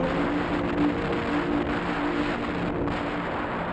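Model airplane's motor and propeller heard from its onboard camera in flight, a steady hum over loud rushing wind on the microphone; the hum fades out about three seconds in.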